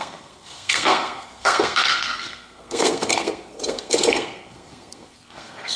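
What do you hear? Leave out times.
Irregular short rustles and light metallic clinks as a gas torch and its hoses are handled and readied for heating.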